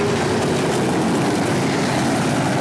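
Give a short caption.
Engines of a pack of street stock race cars running on a dirt oval, several at once, their pitch rising and falling as cars rev and pass by.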